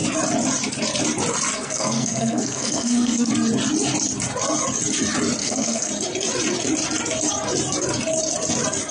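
Outdoor garden ambience: a continuous high-pitched hiss with faint, indistinct voices underneath.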